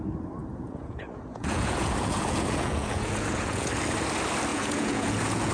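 Wind buffeting the microphone over open water, with a jet ski's engine humming faintly across the river; the sound jumps abruptly to a loud wind-and-water hiss about one and a half seconds in. Before that there is only a low wind rumble and a short chirp.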